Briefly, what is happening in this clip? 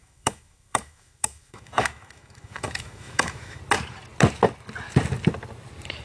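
Forged 80CrV2 steel knife chopping into an oak branch.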